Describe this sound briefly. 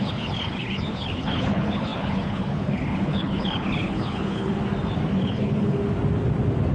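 Twin-engine jet airliner passing low overhead on landing approach.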